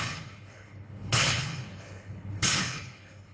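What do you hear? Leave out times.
Loaded barbell with rubber bumper plates touching down on the floor at each deadlift rep.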